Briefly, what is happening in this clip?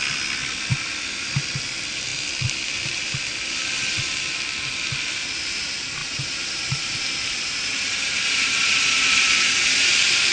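Electric 450-size RC scale MD 500 helicopter flying.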